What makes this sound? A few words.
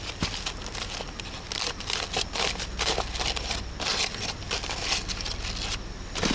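aluminium foil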